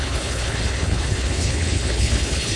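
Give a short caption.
Double-stack intermodal freight cars rolling by: a steady, heavy low rumble of steel wheels on rail.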